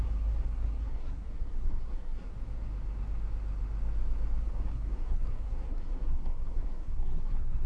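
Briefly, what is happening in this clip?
Truck engine and tyres on a gravel road rumbling low and steady, heard from inside the cab.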